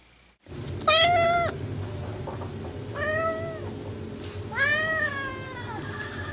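Orange tabby cat meowing three times, the first meow the loudest and the third falling in pitch, over a steady low background rumble that starts about half a second in.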